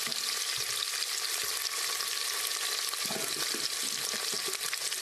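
Sliced onions frying in hot oil in an aluminium pressure cooker: a steady sizzle full of fine crackles.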